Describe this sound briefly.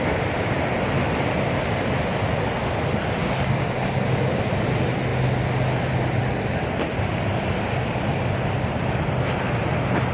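Steady rushing of the flood-swollen Russian River.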